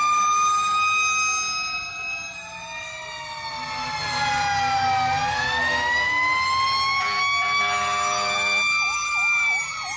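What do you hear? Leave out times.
Sirens of several passing fire trucks and rescue trucks wailing together, overlapping tones rising and falling.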